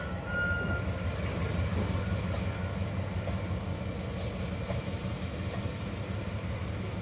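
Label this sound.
freight train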